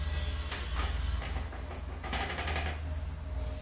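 Hand-crank winch on a bow-drawing jig being turned to let the bow back down, its gears giving a fast clatter of clicks in two spells. A steady low hum runs underneath.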